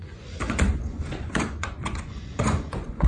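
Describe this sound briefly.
Interior door's knob and latch being worked and the door swung open.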